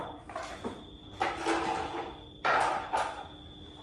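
Handling noise from work on an open garage door opener's wiring: a series of clicks and knocks with a short rustle, the loudest knock a little under three seconds in, over a faint steady high whine.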